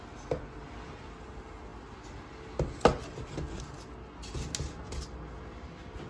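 A bamboo steamer basket being handled on the stovetop: a few light knocks and rubs of wood, the loudest a pair of knocks about two and a half seconds in.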